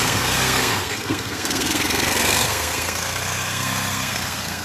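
Small 150 cc ATV engine revving as the quad pulls away, then running on as it rides off. It surges twice in the first few seconds, then settles and grows a little quieter.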